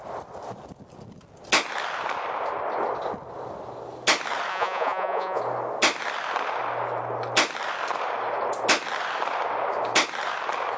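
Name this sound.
carbine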